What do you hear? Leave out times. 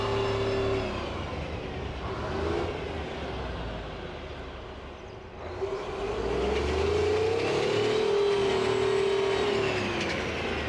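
A Marlin airport fire tender's 18-litre V12 Detroit Diesel engine, twin-turbocharged and twin-supercharged, is being revved.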